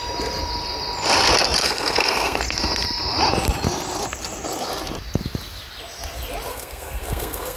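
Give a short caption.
Small electric motor and gears of a radio-controlled crawler truck whining as it drives, with scattered clicks and knocks.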